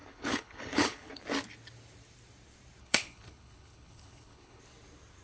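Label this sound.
crunching food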